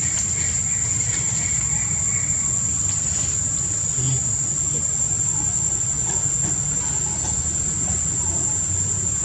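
Steady high-pitched drone of an insect chorus, over a low rumble.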